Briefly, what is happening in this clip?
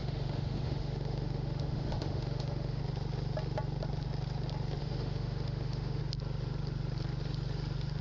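Small engine running steadily at a constant speed.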